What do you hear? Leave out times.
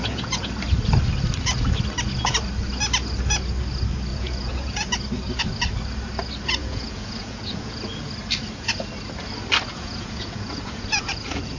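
Wild birds calling and chattering in short, scattered calls over a steady, high-pitched insect drone.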